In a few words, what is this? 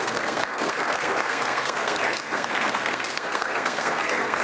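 applause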